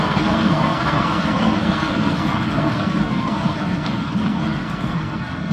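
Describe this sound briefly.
Ball-bearing turntable spinning a wet acrylic-pour canvas, its steady whirring rumble starting suddenly and fading gradually as the spin slows down toward a stop.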